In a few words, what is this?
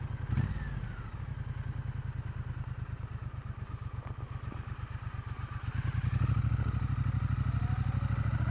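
motorcycle engine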